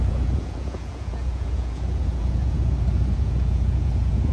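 Wind rumbling on the microphone on the open stern deck of a moving passenger boat, over the steady running of the boat's engine and its churning wake. The rumble eases briefly just over half a second in, then builds back.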